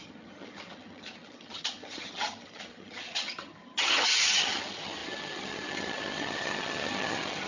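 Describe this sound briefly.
A few light clicks.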